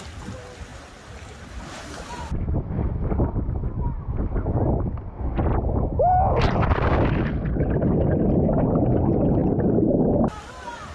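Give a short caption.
Sea ambience: water lapping and washing around the boat.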